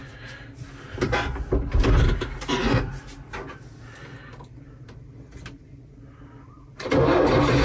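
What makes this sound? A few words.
tractor engine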